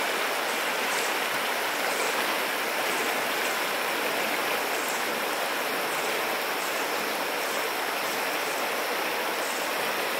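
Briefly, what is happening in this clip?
Fast-flowing river current rushing steadily.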